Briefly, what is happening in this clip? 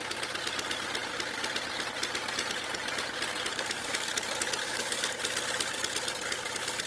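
Radial engine of a WWII Grumman Wildcat fighter idling steadily, its propeller turning.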